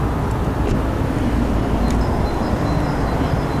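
The aluminium driver's door of an Audi A8 D3 being shut once, a single short knock about a second in, over a steady low background rumble.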